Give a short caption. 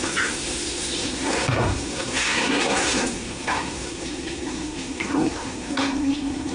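A whisk stirring a milk-and-flour white sauce in a frying pan: soft sloshing of the liquid with scattered clicks and knocks of the whisk against the pan.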